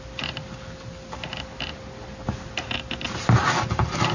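A OnePlus 7 Pro smartphone is handled and set down on a cardboard-covered bench. A few short creaks and scuffs come first, then a sharp thump about three and a half seconds in as it is laid flat, followed by brief rubbing against the cardboard. A faint steady hum runs underneath.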